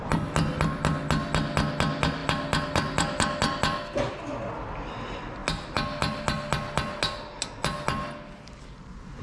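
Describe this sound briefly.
Hammer blows on the centre of a Honda Accord's front wheel hub, knocking the CV axle loose.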